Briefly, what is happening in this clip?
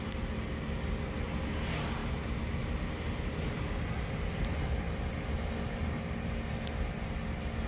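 Car engine hum and road rumble heard inside the cabin while cruising at about 50 mph, steady throughout, with a few faint brief swells.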